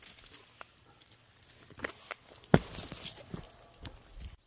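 Uneven footsteps and dogs' paws tapping and scuffling on a concrete path, with the sharpest tap about two and a half seconds in. The sound drops out for under a second near the end.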